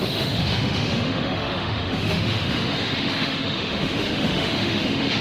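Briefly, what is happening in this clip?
CP intermodal freight train's double-stack container cars rolling past at close range: a steady rumble of steel wheels on the rails, with repeated clicks and knocks from the wheels and cars.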